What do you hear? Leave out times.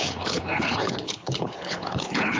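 Hand scraper rasping along the metal frame of a plexiglass dome skylight in rough, repeated strokes with brief pauses, stripping old caulking and tar.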